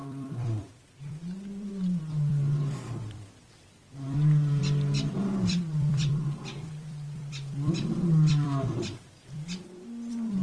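Tiger cubs growling and moaning over their food: a series of drawn-out, wavering low calls, each lasting one to a few seconds, with light clicks of chewing and licking in between.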